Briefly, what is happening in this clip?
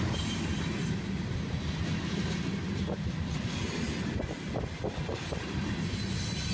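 Freight train of coal hopper cars rolling past close by: a steady rumble of steel wheels on rail with frequent clicking as the wheels cross rail joints, and some high wheel squeal.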